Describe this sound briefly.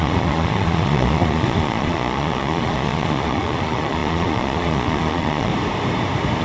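Road noise heard inside a moving car at highway speed: steady tyre roar and engine hum.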